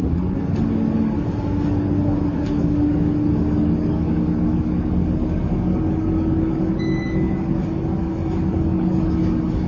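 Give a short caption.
Scania K230UB bus heard from inside the cabin on the move: the diesel engine running with a loud, steady drone, the uncommonly loud radiator noise this bus is known for.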